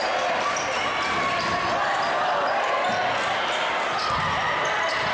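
Gymnasium crowd chatter and shouting during a basketball game, with a basketball bouncing on the hardwood court.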